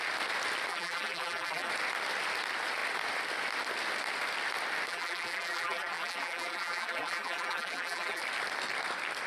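Audience applauding: dense, sustained clapping with sharper single claps standing out, fading away near the end.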